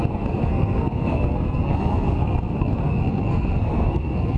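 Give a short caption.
Motorcycle cruising at highway speed: a steady engine drone under loud wind rush on the microphone.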